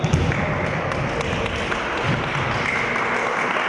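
Echoing gymnasium ambience during a volleyball match: a steady wash of hall noise and indistinct voices, with scattered light knocks of the ball and feet on the wooden court.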